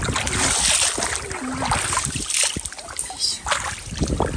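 Hands splashing and sloshing through shallow muddy water in irregular bursts while groping for fish.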